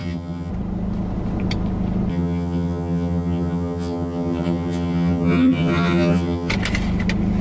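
Steady low hum inside a car, with faint scattered mouth clicks from chewing. A short appreciative "mm" hum comes about five and a half seconds in.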